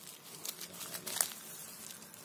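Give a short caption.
Plastic bubble wrap and a plastic bag crinkling and crackling as hands handle and unwrap them, in irregular sharp crackles.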